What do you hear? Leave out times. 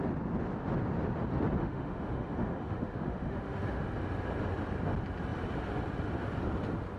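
Motorcycle engine running at low revs while riding slowly in town traffic, with wind noise on the bike-mounted camera's microphone.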